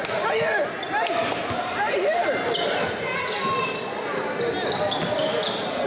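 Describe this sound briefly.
Basketball game sounds echoing in a large gym: a basketball bouncing on the hardwood floor with scattered thuds, a few short high sneaker squeaks, and the indistinct calls of players and onlookers throughout.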